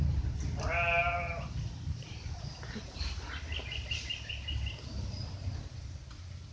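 A lamb bleats once, a short call about half a second in, over a low rumble. A quick run of high, evenly spaced chirps follows near the middle.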